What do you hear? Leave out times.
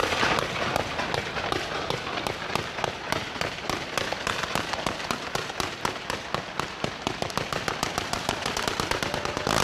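Fireworks display: a ground-fired battery launching comets and stars upward in rapid succession.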